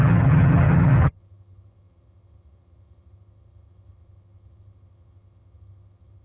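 A loud steady low hum with hiss cuts off suddenly about a second in, leaving near silence with only a faint electrical hum.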